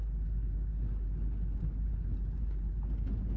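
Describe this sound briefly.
Car driving at a steady speed, heard from inside the cabin: a steady low rumble of engine and road noise.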